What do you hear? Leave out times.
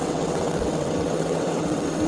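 Electric stand mixer running steadily, its beaters whipping egg whites in a stainless steel bowl.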